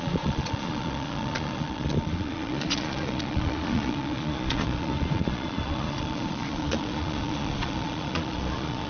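Steady mechanical hum with a few held tones inside a parked small aircraft's cabin, with scattered light clicks and knocks.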